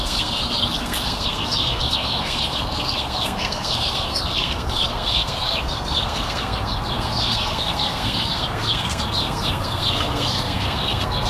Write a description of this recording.
Birds and local traffic recorded with onboard Zoom H4n microphones